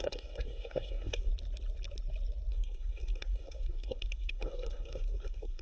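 Water bubbling and gurgling, with many small pops and clicks over a steady deep rumble.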